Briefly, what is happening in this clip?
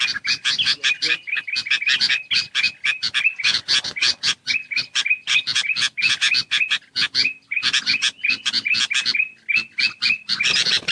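Bird-lure recording of a noisy flock of bulbuls calling.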